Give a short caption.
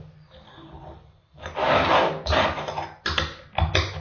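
A steel ring spanner working the nuts on the bolts of an aluminium press mould, with irregular metal clinks, scrapes and knocks as the nuts are loosened and the mould is handled and opened.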